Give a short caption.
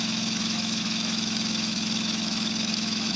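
Moki 250cc five-cylinder radial engine of a quarter-scale Hawker Sea Fury model running steadily on the ground.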